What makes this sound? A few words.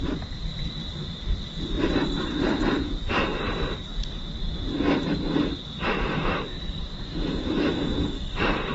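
breathing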